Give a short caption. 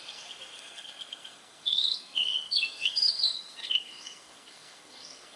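Oriental magpie robin singing.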